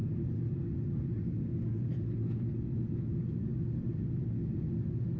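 Steady low rumble of engines and airflow inside the cabin of a Boeing 777-300ER during its descent toward landing.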